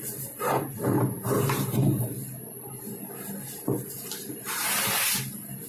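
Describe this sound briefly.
Fresh banana leaf rustling and crinkling in a string of irregular short rustles as hands work the leaf cone tied around a head, during filling of a thalapothichil herbal-paste head pack.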